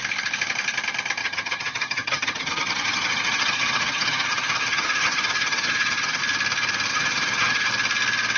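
Small model steam engine on a toy steam vehicle chassis running steadily under steam, a rapid fine clatter from the engine and its chain drive over a steady hiss.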